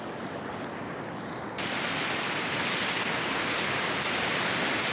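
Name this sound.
sea waves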